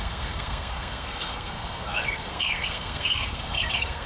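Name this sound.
bird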